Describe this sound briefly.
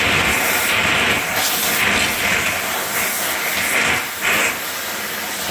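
Gas torch flame hissing steadily as it heats a metal part so it expands enough to slide on. Louder bursts come now and then.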